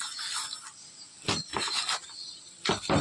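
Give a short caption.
Hands salting raw fish in a plastic basin: irregular short bursts of grainy rubbing and scraping, with clicks and knocks against the tub, as salt is shaken from a small plastic bag and worked into the fish.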